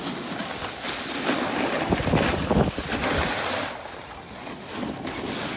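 Snowboards carving on packed snow, a rough scraping hiss that grows louder in the middle and eases off near the end, with wind buffeting the microphone.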